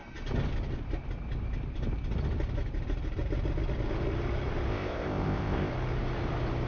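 The 1981 Piper Turbo Arrow IV's turbocharged Continental six-cylinder engine starting: it catches under half a second in and then runs steadily at idle with the propeller turning, heard from inside the cockpit.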